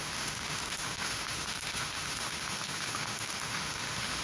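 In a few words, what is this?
frying food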